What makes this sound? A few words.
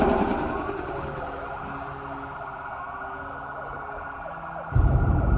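siren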